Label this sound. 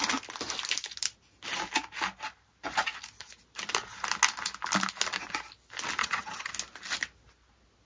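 plastic packaging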